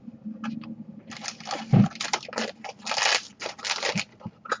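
Crinkling and rustling of plastic card packaging being handled in a string of bursts, with one sharp thump about two seconds in.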